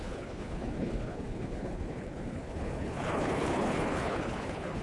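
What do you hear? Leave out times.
Ocean surf: waves breaking and washing up a sandy beach in a continuous rush. The rush swells as several waves break in turn.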